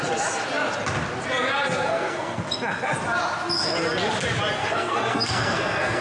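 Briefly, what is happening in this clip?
Basketball game sounds in a large gym: a ball bouncing on the hardwood floor, with knocks and short squeaks from play and the voices of players and spectators echoing in the hall.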